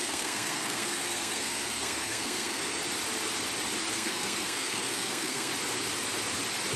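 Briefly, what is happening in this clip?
Waterfall pouring steadily onto rocks, an even, unbroken hiss of falling water.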